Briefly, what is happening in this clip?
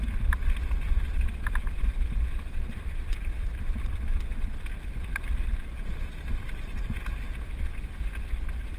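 Wind buffeting the microphone with a steady low rumble, over tyres rolling on a loose gravel track, with scattered sharp clicks of stones.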